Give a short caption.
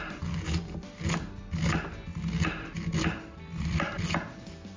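Kitchen knife slicing red cabbage into shreds on a plastic cutting board.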